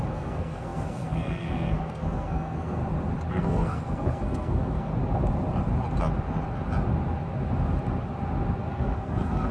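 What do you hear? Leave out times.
Inside the cabin of a Toyota Land Cruiser Prado 150 with its 2.8-litre turbodiesel, accelerating on the highway: a steady rumble of engine, tyres and wind that grows slightly louder as speed and revs climb.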